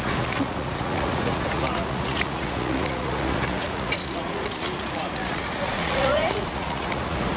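Downtown street ambience: steady traffic noise with indistinct chatter of people close by.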